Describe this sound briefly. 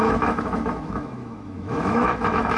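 Lamborghini Urus Performante's 4.0-litre twin-turbo V8 idling steadily through its Akrapovič exhaust.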